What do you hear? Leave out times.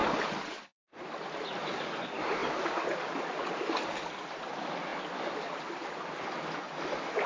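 Small trout creek running, a steady burble of flowing water.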